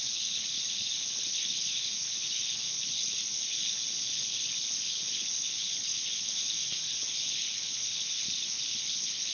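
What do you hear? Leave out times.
Rattlesnake's tail rattle buzzing in a steady, unbroken high-pitched hiss: a defensive warning from a coiled, alarmed snake.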